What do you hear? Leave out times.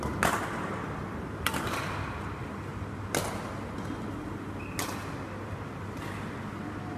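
Badminton rackets striking a shuttlecock during a doubles rally.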